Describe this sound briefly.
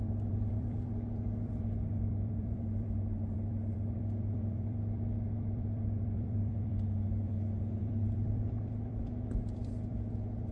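2017 Corvette Grand Sport's 6.2-litre V8 running at a steady cruise, a constant low drone heard from inside the open-top cabin.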